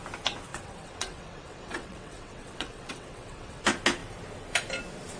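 Wooden spatula knocking and scraping against a nonstick pan while stirring chicken simmering in yogurt gravy: irregular clicks and taps, with two louder knocks close together about four seconds in.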